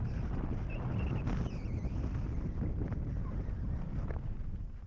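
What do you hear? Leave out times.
Wind buffeting a helmet-mounted camera during a fast mountain-bike descent on a gravel trail, with tyres rolling over loose stones and short knocks and rattles from the bike.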